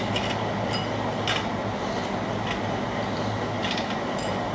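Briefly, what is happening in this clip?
Hard pieces of sesame brittle clicking and scraping against a steel plate and a glass bowl as they are picked up and dropped in, a dozen or so scattered clinks over a steady low hum.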